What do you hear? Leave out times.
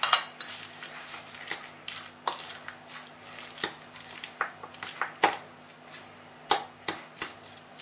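Metal fork mashing avocado with chopped tomato and onion in a glass bowl: irregular light clinks and taps of the fork against the glass.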